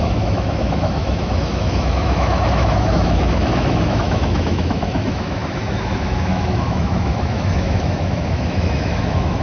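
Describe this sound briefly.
Freight train of autorack cars rolling past on the track: a steady rumble of steel wheels on rail that swells and eases as the cars go by.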